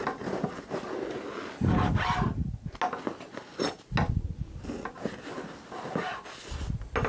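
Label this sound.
knife cutting foam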